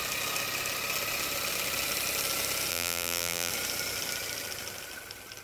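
Paper boxer-twin air engine running on air from a balloon: rapid, steady clattering of the paper pistons over a hiss of escaping air. It fades away over the last second and a half.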